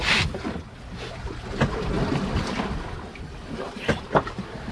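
Low rumble of a fishing boat at sea with wind buffeting the microphone. A short splash-like hiss comes about a third of a second in, and a few sharp knocks follow near two and four seconds in.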